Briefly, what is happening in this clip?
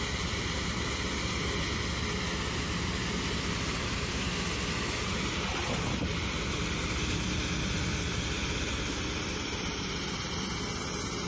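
Steady, loud machinery noise from a sand-making (M-sand) plant at work: a 300 hp vertical shaft impact crusher, vibrating screen and conveyor belts.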